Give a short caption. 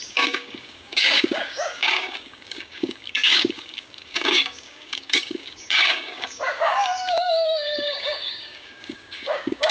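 A dog barking in repeated short, sharp barks, with a few drawn-out whines that fall in pitch between them.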